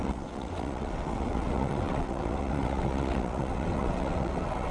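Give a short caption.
Steam-hauled train rolling along the track, a steady rumble of wheels and carriages.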